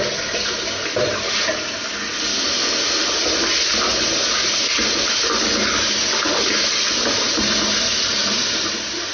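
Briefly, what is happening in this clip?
Kitchen tap running into a stainless steel sink during hand dishwashing.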